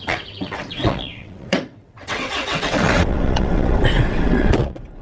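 A few clicks and knocks as a car door is opened and someone gets in. A Land Rover Freelander's engine then cranks briefly, catches and runs steadily, and a car door slams shut near the end.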